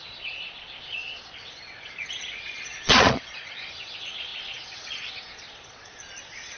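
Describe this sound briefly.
Birds chirping in dry bush, broken by three loud, sudden hits.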